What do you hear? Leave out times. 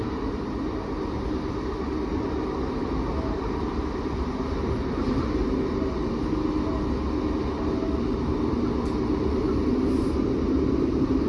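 Cabin noise inside a Class 156 Sprinter diesel multiple unit: the underfloor Cummins diesel engine drones with a low rumble.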